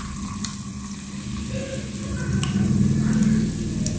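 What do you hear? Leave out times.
Chicken pakora pieces deep-frying in hot oil in a small iron kadai, a steady sizzle with scattered crackling pops.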